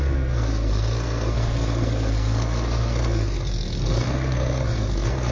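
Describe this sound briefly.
Engine of a ridden road vehicle running under way.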